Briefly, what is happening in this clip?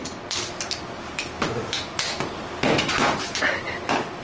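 A person flopping and rolling on a sealed concrete floor.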